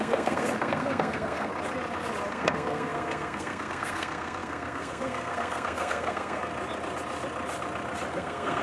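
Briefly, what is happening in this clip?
Tractor diesel engine running steadily close by, with many people talking over it.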